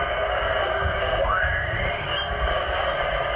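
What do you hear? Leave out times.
Alinco HF transceiver's speaker hissing with 40-metre band noise as the tuning knob is turned across the band in lower sideband.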